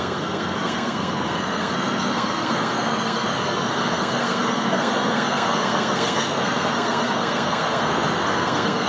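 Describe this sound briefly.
Steady city street traffic: engines of buses and cars running in a continuous noisy hum.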